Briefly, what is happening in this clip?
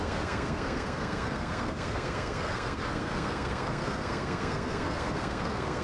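Steady road noise of a car driving at highway speed: tyre and wind noise with a low rumble, even and unbroken.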